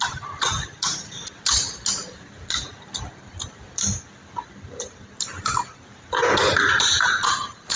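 Close-up eating sounds: wet, smacking chewing of sausage, heard as sharp irregular clicks one or two a second. About six and a half seconds in, a denser, louder stretch of crunching comes as a slice of green mango is bitten and chewed.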